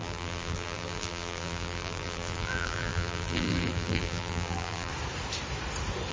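Steady rain falling on wet pavement and foliage, an even hiss with scattered drop ticks.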